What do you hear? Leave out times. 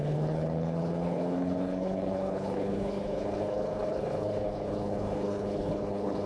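Alfa Romeo 4C's turbocharged four-cylinder engine revved while stationary.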